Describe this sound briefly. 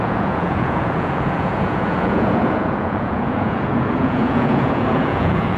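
Street traffic passing below.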